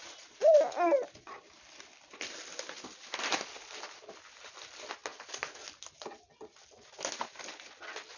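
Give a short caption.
Plastic film and bubble wrap crinkling and rustling as they are pulled off flat-pack wood panels, with light knocks of the panels. Two brief pitched vocal calls cut in.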